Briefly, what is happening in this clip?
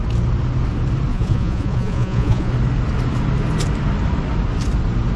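Street traffic: a motor vehicle's engine running close by, a steady low rumble, with a few faint sharp ticks now and then.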